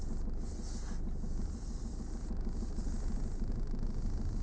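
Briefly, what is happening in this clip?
Car engine and road noise heard from inside the cabin as the car pulls away and drives along.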